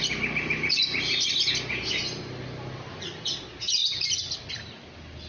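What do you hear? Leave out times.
A colony of lovebirds chattering: shrill, rapid chirps and squeaks from many birds at once, coming in bursts one after another.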